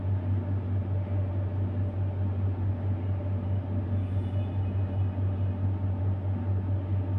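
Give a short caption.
A steady low hum with an even hiss, unchanging in level throughout.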